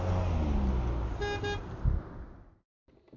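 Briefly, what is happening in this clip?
A Class C motorhome driving past, its engine note falling in pitch as it goes by.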